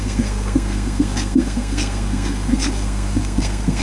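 Marker pen writing on paper: faint, short, irregular strokes and taps as figures are written.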